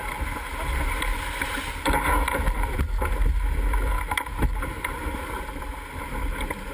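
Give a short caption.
Wind buffeting the microphone of a camera on a small sailboat under way, over a steady rush of water along the hull.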